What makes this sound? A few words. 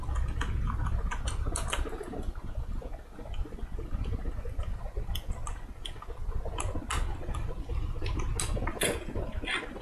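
circuit board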